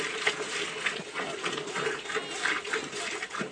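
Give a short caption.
Cow being milked by hand into a steel pail: rapid, rhythmic squirts of milk spraying into the pail.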